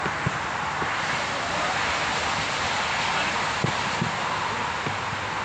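Steady outdoor hiss of wind and rustling leaves around a grass football pitch. A few faint, distant thuds of the ball being kicked come through it, the clearest about three and a half seconds in.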